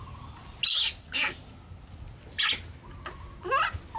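Baby monkey giving about four short, shrill squeals while being bottle-fed, the loudest about a second in.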